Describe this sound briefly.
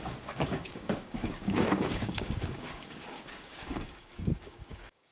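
A dog vocalising in short, irregular bursts, mixed with scuffling and handling noise.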